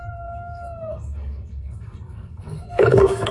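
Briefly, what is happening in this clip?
Cold brew coffee poured from a bottle into a glass, splashing and gurgling.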